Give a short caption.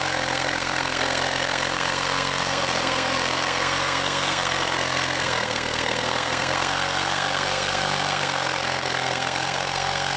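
Four-wheeler (ATV) engine running steadily, its pitch drifting up and down a little as the engine speed changes.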